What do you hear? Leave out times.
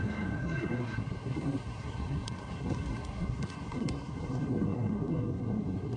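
Wind buffeting the microphone over the low sound of a distant BNSF EMD GP38-2 locomotive approaching.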